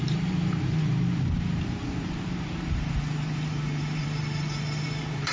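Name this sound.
hum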